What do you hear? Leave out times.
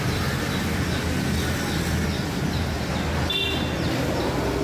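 A steady low mechanical rumble.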